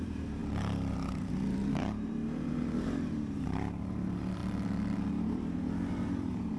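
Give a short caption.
ATV engine running under way, revving up and falling back again and again.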